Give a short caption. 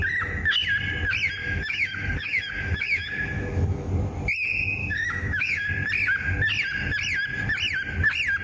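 Cockatiel whistling and chirping in repeated runs of rising and falling notes, with short pauses between them, over a steady low rumble.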